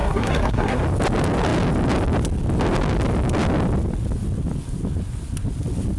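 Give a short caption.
Wind buffeting the microphone of a camera on a moving mountain bike.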